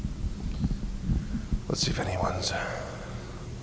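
Soft, indistinct murmured speech over a steady low hum, with a couple of sharp hissing s-sounds about two seconds in.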